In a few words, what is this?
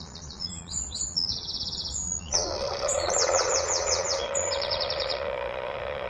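bird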